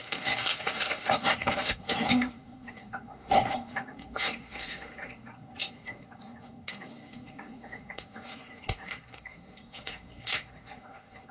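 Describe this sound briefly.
Metal kitchen utensils, a knife and tongs, clinking and knocking against a glass saucepan and the cooktop. The clicks and clatters come in scattered, uneven bursts.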